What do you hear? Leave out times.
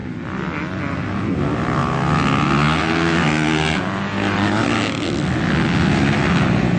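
Motocross dirt bike engines revving on the track, pitch repeatedly climbing and dropping as riders work the throttle and shift, with more than one bike running at once.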